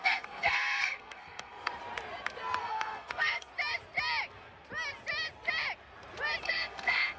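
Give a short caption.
A person shouting a chant close to the microphone, short shouted syllables repeated in steady groups over and over, over the noise of a large arena crowd.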